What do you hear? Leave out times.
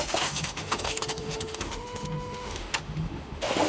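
Hurricane wind and rain battering, with many irregular sharp cracks and knocks and a few short whistling tones.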